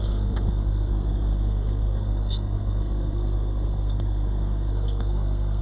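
Steady low electrical hum from the repair bench, with a few faint, short ticks and crackles as a heated soldering tool works on a phone logic board.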